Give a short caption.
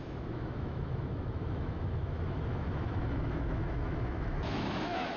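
Surf washing onto the shore, with wind buffeting the microphone.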